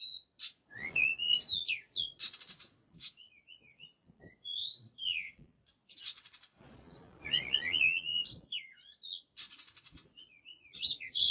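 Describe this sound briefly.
Male pied bushchat (decu) singing actively in a fast, varied run of whistled notes, slurs and quick trills with short breaks.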